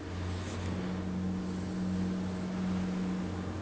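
A low, steady mechanical hum: a deep tone with a second, higher tone joining about a second in. Both fade near the end.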